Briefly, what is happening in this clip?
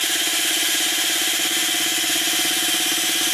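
Electric starter tool spinning a Traxxas nitro engine over through a long starter shaft, a steady whir that does not catch and fire, turning it over to push old fuel out.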